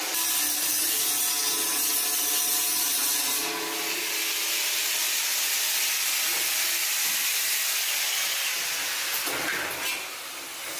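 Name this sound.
power tool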